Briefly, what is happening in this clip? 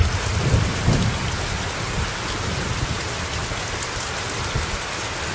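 Steady rain falling, an even hiss of drops.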